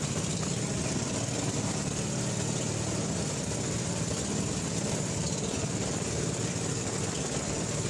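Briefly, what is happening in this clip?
Outrigger boat's engine running steadily at cruising speed under a constant rush of wind and water.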